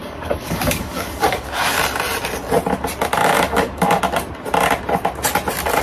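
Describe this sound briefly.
Foam board rubbing and scraping against foam board, with short scratches and light knocks, as a support piece is worked into place under a shelf.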